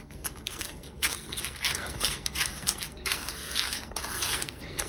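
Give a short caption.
Small plastic zip bags of diamond painting drills crinkling and rustling in irregular short bursts as they are picked up and laid down one after another while being counted.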